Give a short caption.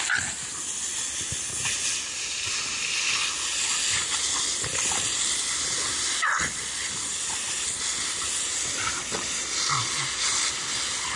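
A garden hose nozzle sprays water with a steady hiss, while a French bulldog lets out about five short, sharp barks as it snaps at the spray.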